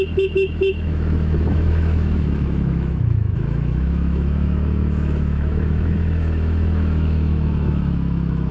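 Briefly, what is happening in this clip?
Motorcycle engine running steadily under load on an uphill road.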